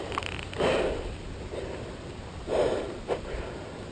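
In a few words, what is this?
breathing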